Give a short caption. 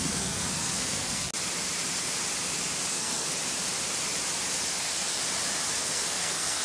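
Heavy rain pouring steadily during a storm.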